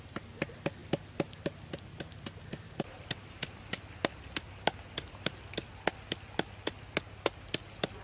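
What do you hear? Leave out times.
Wooden pestle pounding in a wooden mortar, crushing chilies for chili salt.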